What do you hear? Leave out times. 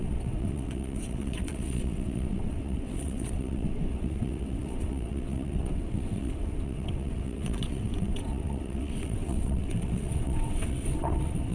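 Passenger train running on the rails, a steady low rumble heard from inside the carriage.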